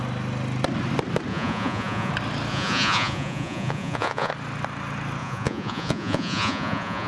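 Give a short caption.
Hand-made skyrockets being fired in succession.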